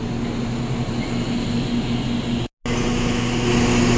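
Steady machine-like hum over a wash of noise. About two-thirds through it cuts off abruptly and resumes slightly louder and brighter.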